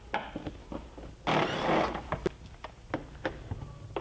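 A hand wrench working a Torx-head plastic rivet out of a plastic rocker panel: scattered clicks and ticks, with a short scraping rasp about one and a half seconds in.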